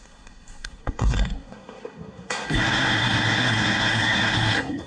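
Small FPV drone's brushless motors whirring at a steady pitch for about two seconds and cutting off, then a second half-second burst near the end, heard from the drone itself while it sits still. A thump with handling knocks comes a little over half a second in.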